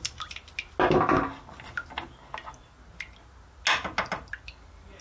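Scattered faint clicks and light taps of hands and small parts at a car radiator while a new cooling fan switch is fitted in place of the radiator blank, with a sharper click about three and a half seconds in.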